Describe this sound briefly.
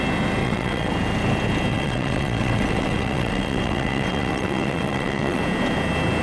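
Bell 407 helicopter heard from inside the cabin as it lands: its turbine and rotor run loud and steady, with several high whining tones over the rotor noise.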